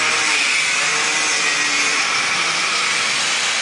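Handheld power grinder running steadily against the steel hull of a barge, cutting away the fastenings of the hull's cooling pipe: a continuous, even grinding hiss with no break.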